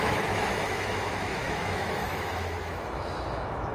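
Northern passenger train passing close by on the track behind a fence, a steady rushing rumble that slowly fades as it moves away.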